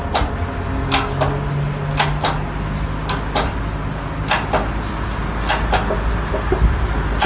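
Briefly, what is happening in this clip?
Shop press pressing together a Honda Dash crankshaft: irregular sharp metallic clicks and ticks as the press is worked and the parts take the load.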